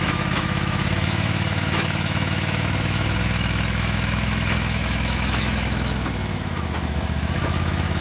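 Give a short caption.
Argo Conquest XTi 8x8 amphibious vehicle's engine running as the machine is driven.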